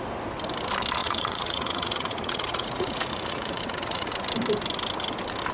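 Fishing reel being cranked as an angler reels in a snagged paddlefish: a steady fine rattling whirr that sets in about a second in, with a few sharper clicks.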